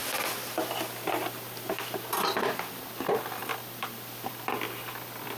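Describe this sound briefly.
Irregular plastic clicks, knocks and rattles as an iRobot Dirt Dog robot vacuum is handled, lifted and turned over; its motors are not running.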